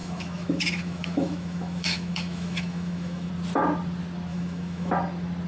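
A knife cutting and scraping the crust off a loaf of white bread, the blade tapping and knocking on the tray in scattered strokes, the loudest knock about four seconds in. A steady low hum runs underneath.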